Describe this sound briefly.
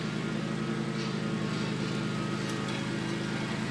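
Stand-on commercial zero-turn mower running steadily as it mows thick, overgrown grass.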